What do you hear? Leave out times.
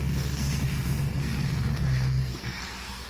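Electric Conair back massager's motor humming steadily.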